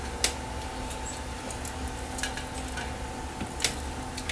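Small clicks and light scraping as a TV picture tube's deflection yoke is handled and shifted on the tube neck, with a sharper click about half a second in and another near the end, over a faint steady hum.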